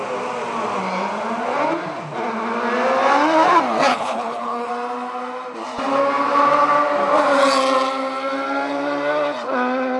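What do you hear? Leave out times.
Sports prototype race car accelerating hard.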